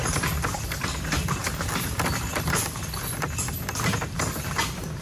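Horse's hooves clip-clopping steadily on a wet gravel road, several strikes a second, over the continuous low rumble and rattle of the horse-drawn cart rolling along.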